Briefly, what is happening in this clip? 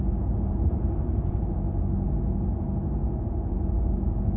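Car driving at highway speed: a steady drone of engine and road noise with a constant low hum, and a few faint knocks.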